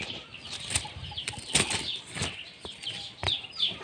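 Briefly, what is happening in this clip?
Irregular rustling and flapping in a backyard poultry pen, with faint high peeps now and then.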